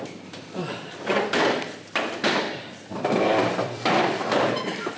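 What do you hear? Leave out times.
Indistinct voices mixed with repeated knocks and rustling handling noise.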